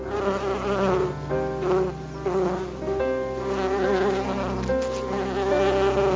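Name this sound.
bee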